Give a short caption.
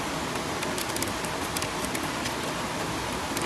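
Thin bamboo strip rustling and clicking as it is wrapped and knotted around bamboo poles.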